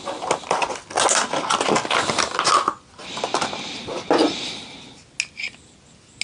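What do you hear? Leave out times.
Clear plastic blister packaging being opened, crinkling and crackling with sharp clicks as a hex key set in its plastic holder is pulled out.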